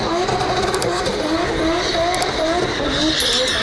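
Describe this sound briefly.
2JZ straight-six of a Nissan 180SX drift car revving up and down over and over as the car drifts in circles, with its rear tyres screeching and smoking on the tarmac.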